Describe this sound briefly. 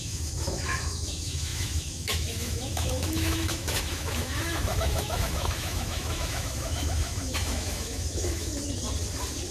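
Domestic pigeons cooing faintly while feeding on grain.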